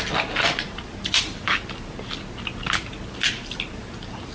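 Snow crab leg shells cracking and snapping apart by hand, close to the microphone, with eating sounds of the crab meat. About half a dozen sharp separate cracks.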